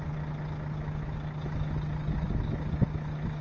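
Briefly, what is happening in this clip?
Heavy machinery of a gantry crane running with a steady low hum as the crane grips and lifts a semi-trailer.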